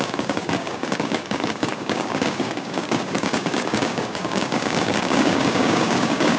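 Finale barrage of aerial firework shells bursting in quick succession, many overlapping bangs with no gap between them, growing louder about four and a half seconds in.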